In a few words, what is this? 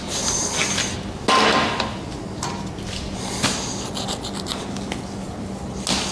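reciprocating saw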